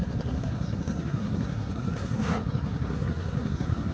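An engine running steadily, a low even rumble, with a short rushing noise about two seconds in.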